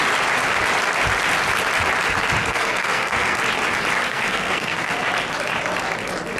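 Audience clapping, the applause thinning out and fading toward the end, with a few dull low thumps in the first half.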